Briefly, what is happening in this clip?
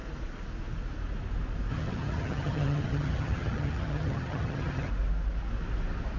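City street traffic noise.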